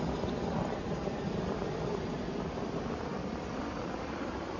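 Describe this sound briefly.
Steady rushing noise of surf and wind on the beach.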